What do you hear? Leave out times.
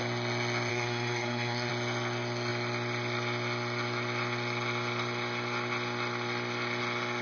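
Steady electrical hum of reef aquarium pumps: a low, even drone with overtones over a soft hiss.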